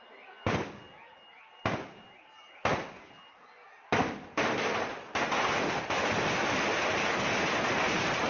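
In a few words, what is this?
firecrackers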